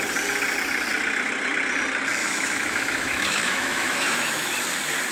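Mini toy tractor running steadily under load, its rear wheel spinning in loose sand.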